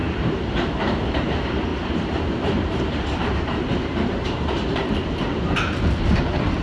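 1984 Kawasaki R62 subway car running through a tunnel: a steady low rumble with irregular clicks of the wheels over the rails, and a brief squeak about five and a half seconds in.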